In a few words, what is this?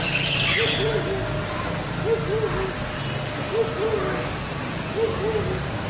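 bird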